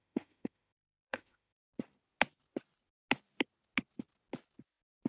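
Stylus tapping and ticking on a tablet's glass screen during handwriting: about a dozen short, faint ticks at an uneven pace, a few each second.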